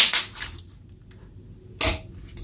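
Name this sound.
slime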